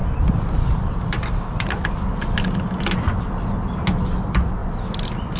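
Scattered metal clicks and clinks as a 13/16 spark plug socket and ratchet are fitted onto an outboard motor's spark plug. From about five seconds in, the ratchet clicks in an even run of about four clicks a second as it is worked to loosen the plug.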